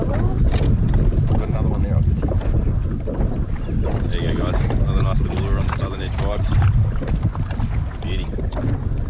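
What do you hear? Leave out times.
Wind buffeting the kayak-mounted camera microphone as a steady low rumble, with small waves slapping and knocking against the plastic kayak hull.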